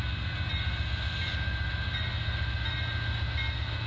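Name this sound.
railroad crossing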